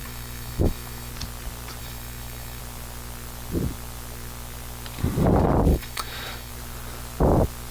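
Steady low electrical hum on the recording, with a few short soft noises: one about a second in, a louder one about five and a half seconds in, and another near the end.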